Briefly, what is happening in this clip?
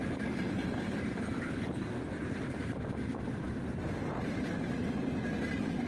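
Freight train wagons rolling past at close range: a steady, loud rumble and clatter of steel wheels on the rails.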